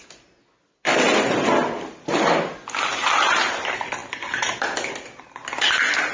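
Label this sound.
plastic toys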